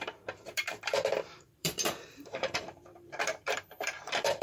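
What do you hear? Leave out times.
Irregular clicks, taps and light clinks of a fire-alarm manual call point's plastic front and its broken glass element being handled as the call point is opened and the glass taken out.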